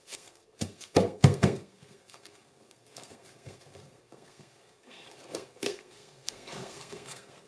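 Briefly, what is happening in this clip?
Shredded paper pouring and rustling out of a plastic bin into a large cardboard box.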